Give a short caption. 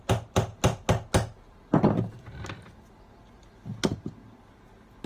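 Hammer striking a drift to tap the fifth-gear synchro hub off a Ford Type 9 gearbox shaft.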